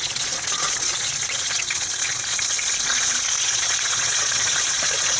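Chicken legs frying in hot oil in a stainless steel pan: a steady sizzle with scattered small crackles.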